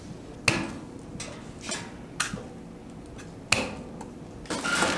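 Sharp clicks and light knocks of a propane fireplace's metal parts being handled during assembly, a handful spaced a second or so apart, then a brief rustling near the end.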